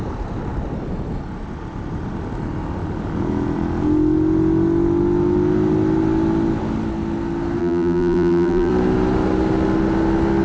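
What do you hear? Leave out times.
Brixton Rayburn motorcycle engine heard from on board while riding.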